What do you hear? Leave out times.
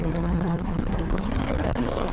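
Skip Barber race car engine running hard under a heavy rush of noise, its pitch rising and falling several times with throttle and gear changes; the recording is overloaded at full level.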